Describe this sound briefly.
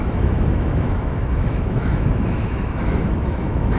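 Wind rumbling on the microphone, with faint voices now and then.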